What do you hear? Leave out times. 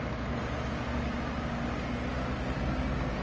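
Diesel engine of a wheeled excavator running steadily as it digs out pond sludge.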